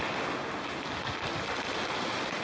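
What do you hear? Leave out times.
Bicycle tyres rolling over a gravel trail.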